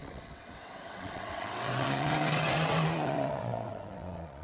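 A Maruti Suzuki Baleno's 1.3-litre four-cylinder diesel, breathing through a newly fitted loud aftermarket exhaust, driving past. The exhaust note swells as the car approaches, is loudest about two and a half seconds in, then drops in pitch and fades as it pulls away.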